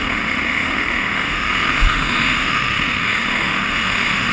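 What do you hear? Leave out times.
Dirt bike ridden round a motocross track, heard from an onboard camera.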